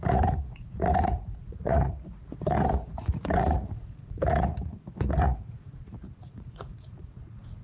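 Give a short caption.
A dog gnawing on a large bone.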